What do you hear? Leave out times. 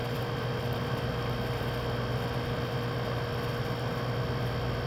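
A steady, unchanging hum and hiss, with no distinct events.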